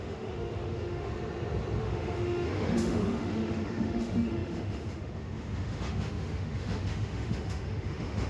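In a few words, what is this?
freight train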